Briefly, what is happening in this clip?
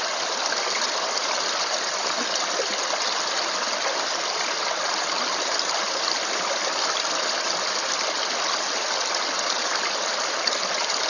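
Stream of flowing water babbling steadily, a continuous, even splashing with no breaks.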